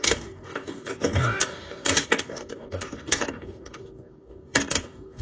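Irregular metallic clicks and knocks from a sink mounting clip being worked by hand onto its rail under the countertop.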